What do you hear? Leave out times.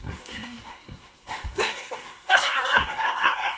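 A large dog play-wrestling with a person on carpet, with scuffling and bumps throughout.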